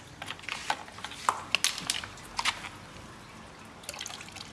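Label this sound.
hose spray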